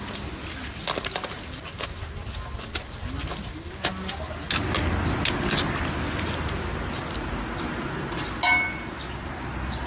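Metal cooking clatter: a steel ladle knocking and scraping against a metal pot of boiling water as cut yam stalks are stirred in, scattered knocks through the middle. About a second and a half before the end comes a short ringing metal knock. Just at the end a loud clank as the metal lid is set down on the pot, the loudest sound.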